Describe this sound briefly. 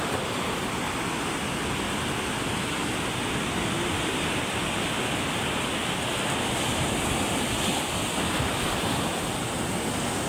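Big sea waves breaking and washing up the beach.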